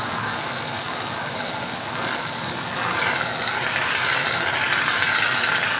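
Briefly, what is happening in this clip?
An aerosol can of whipped cream spraying onto a person's head.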